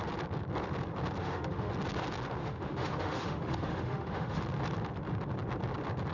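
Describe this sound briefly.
Storm wind buffeting the microphone: a loud, continuous rumbling rush, heaviest in the low end, with no let-up.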